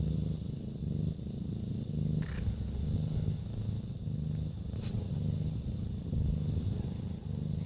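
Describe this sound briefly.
Persian mother cat purring steadily in slow, even pulses while nursing her newborn kittens.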